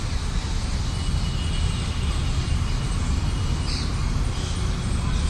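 Steady low rumble of outdoor background noise, with a brief faint high chirp about three and a half seconds in.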